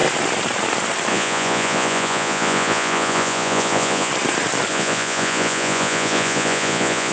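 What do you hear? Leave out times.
Steady rushing of muddy rainwater runoff flowing fast along a field channel in heavy rain.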